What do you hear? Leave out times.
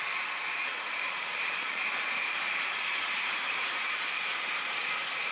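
OO-gauge model train running on the layout.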